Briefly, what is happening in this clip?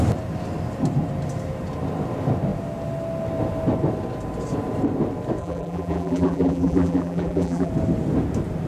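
Cabin noise inside a Nozomi Shinkansen bullet train on the move: a steady running rumble with a faint whine that slides slowly in pitch, and a few light knocks.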